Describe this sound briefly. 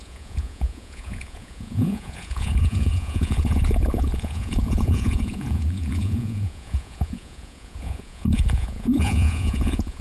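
Seawater sloshing and gurgling against a camera housing held at the surface, in irregular low surges with scattered knocks.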